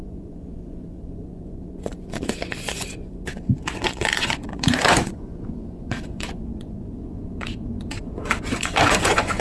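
Clear plastic blister packaging of a toy action figure crinkling and crackling as it is handled, in irregular rustles that start about two seconds in, with louder crackles about halfway through and near the end.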